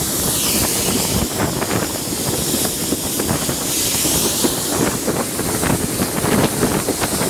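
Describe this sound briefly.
Steam train running, heard from a carriage window: a steady rumble and close clatter of wheels on the track under a continuous steam hiss that swells now and then.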